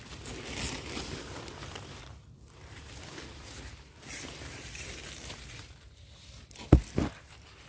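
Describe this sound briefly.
Dry leaf litter and maize leaves rustling and crackling, with footsteps on the leafy ground as someone moves through a corn field. The sound is irregular throughout, with a few sharp snaps or knocks.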